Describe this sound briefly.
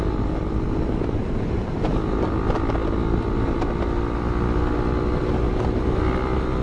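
Suzuki Raider 150 Fi single-cylinder four-stroke engine running at cruising speed, holding a steady pitch.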